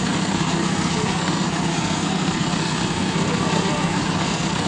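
JCB backhoe loader's diesel engine idling steadily.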